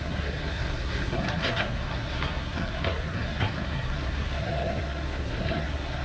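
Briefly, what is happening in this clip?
Komatsu hydraulic excavator's diesel engine running steadily under load.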